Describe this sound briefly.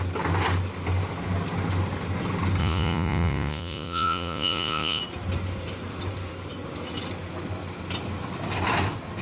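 Hydraulic rock-breaking attachment on a Komatsu excavator pounding and grinding into quarry rock in several spells, with the excavator's diesel engine running steadily underneath.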